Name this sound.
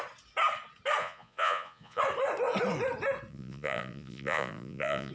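dog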